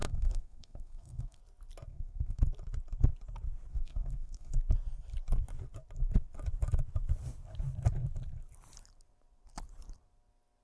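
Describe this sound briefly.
Boston Terrier puppy chewing and gnawing on a black cable.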